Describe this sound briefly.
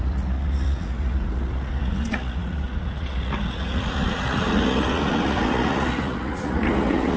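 Road traffic: motor vehicles driving past over a steady low rumble.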